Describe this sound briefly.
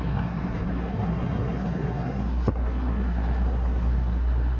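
New Holland L521 combine harvester's Fiat diesel engine running steadily at idle.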